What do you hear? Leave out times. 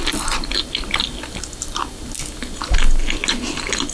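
Close-miked chewing and crunching of a macaron cake (macaron shells, cream and chocolate cake), with many short sharp clicks throughout from bites and from a metal fork against the small plate.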